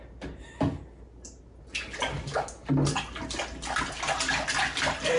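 Hands splashing and swishing in a bowl of water, wetting them as the first step of handwashing. A quick run of small splashes starts about two seconds in, after a quiet start with a single click.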